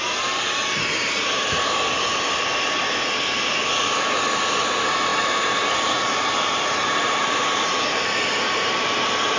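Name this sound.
hair dryer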